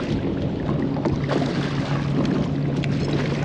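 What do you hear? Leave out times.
Steady low hum of a boat motor over wind and water noise, with a few light clicks and knocks.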